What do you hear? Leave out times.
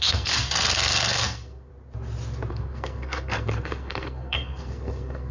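Makita cordless impact driver driving a screw into the chainsaw attachment: five short trigger pulls.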